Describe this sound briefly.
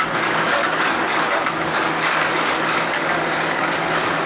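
22W cable tool drill rig's engine running steadily.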